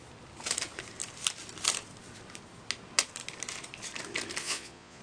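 Wax paper and a plastic sleeve protector crinkling and rustling in the hands as they are wrapped tightly around a candle, in scattered irregular crackles starting about a second in.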